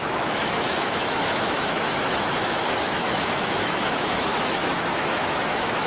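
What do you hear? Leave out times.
Steady rush of a waterfall and shallow cascades pouring over rock ledges.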